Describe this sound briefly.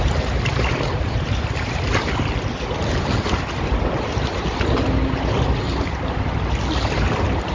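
Wind buffeting the microphone with a steady low rumble, over the continuous rush of a fast-flowing river.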